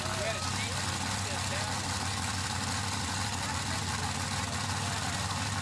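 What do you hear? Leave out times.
Mega truck engine idling steadily and unchanging while staged for a run, with spectators talking over it.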